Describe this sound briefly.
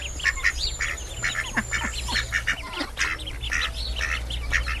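Ducklings peeping in a rapid, continuous chatter, with occasional louder, lower calls from adult ducks.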